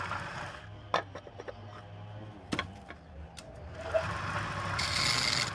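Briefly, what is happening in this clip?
Wood lathe motor humming while a hand-held chisel cuts the spinning wood, with a steady scraping hiss of shavings.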